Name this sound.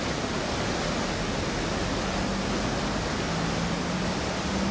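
river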